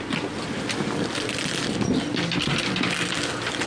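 Small metallic clinks and rustling as a handbag's metal chain strap and leather body are handled on a glass display counter, with one sharper click about two-thirds of the way through.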